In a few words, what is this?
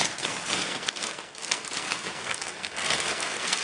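plastic bag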